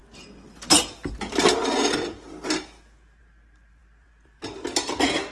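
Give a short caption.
Kitchen drawers sliding open and shut on their runners.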